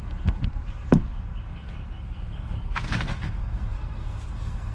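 Metal sheet pan with a wire rack being picked up and handled: a few sharp clanks in the first second, the loudest about a second in, and a short rattle about three seconds in, over a steady low rumble.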